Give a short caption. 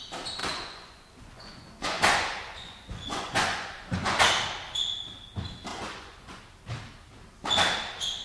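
Squash rally.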